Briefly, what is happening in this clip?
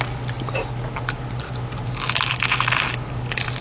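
Close-miked crunching and chewing of crispy fried chicken and french fries: scattered crisp bites and mouth clicks.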